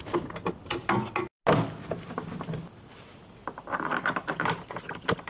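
Irregular plastic knocks, clunks and rattles from an AL-KO electric garden shredder's hopper and housing being handled and closed, with a single loudest thud about one and a half seconds in.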